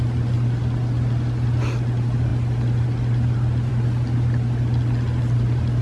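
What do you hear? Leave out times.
A steady low hum that does not change, over a faint background hiss.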